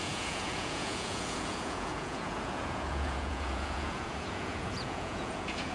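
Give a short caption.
Steady mechanical rumble of distant machinery and traffic.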